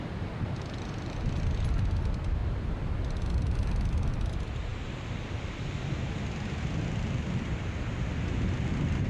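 Wind buffeting the microphone: a steady, low rushing rumble.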